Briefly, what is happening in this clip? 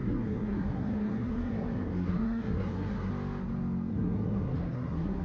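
Limited Late Model race car's V8 engine, heard from inside the cockpit at racing speed, running loud and continuously. Its note climbs and drops again and again as the car accelerates and eases off through each lap of the oval.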